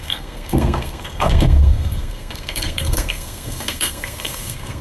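Kittens crunching dry kibble from ceramic bowls: irregular small crunches and clicks of teeth and bowls, with a louder dull knock about one and a half seconds in.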